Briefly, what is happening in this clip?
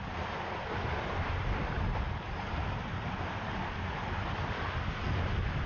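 Water rushing and hissing along the hull of an RS K6 sailboat sailing fast, with bow spray, under a steady low rumble of wind buffeting the microphone.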